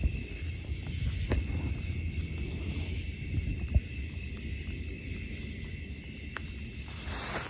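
Night insects trilling steadily in a constant high chorus, with a few soft footsteps and rustles in dry leaf litter and a louder rustle near the end.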